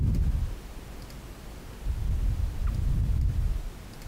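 A few faint computer mouse clicks over a low rumble.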